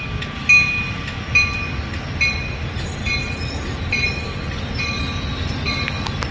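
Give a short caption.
A train running.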